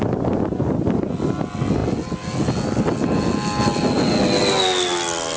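Radio-controlled model airplane making a fast low pass, its motor and propeller note falling in pitch from about three seconds in as it goes by. A rough rushing noise fills the first half.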